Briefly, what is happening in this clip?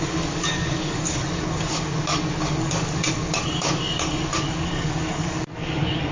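Chopped water spinach (kalmi shak) frying in an aluminium kadai, a metal spatula stirring and scraping it with frequent clicks and knocks against the pan.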